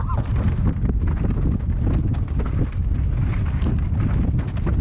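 Downhill mountain bike rattling and its tyres crunching over rock slabs and loose gravel at speed, a constant clatter of small knocks, with wind buffeting the helmet camera's microphone.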